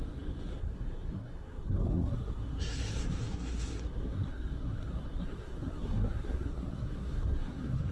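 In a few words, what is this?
motorcycle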